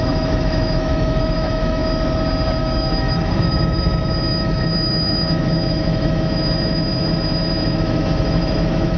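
Helicopter engine and rotor running steadily, heard from inside the passenger cabin: a loud, even drone with a steady high whine over it.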